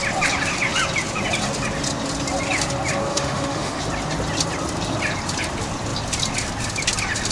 Utena, Lithuania, tiny ice
wind and waves are playing with tiny ice on the lake